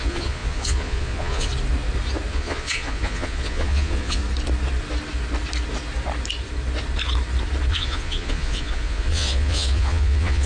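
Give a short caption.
A person chewing a mouthful of rice and greens eaten by hand, with many small wet mouth clicks scattered throughout, over a steady low hum.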